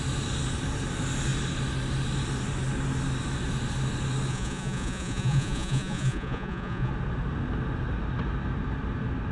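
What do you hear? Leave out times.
SATAjet 5500 gravity-feed spray gun hissing steadily as it sprays clear coat at 30 psi with fluid and fan wide open, over a steady low hum of the spray booth's air.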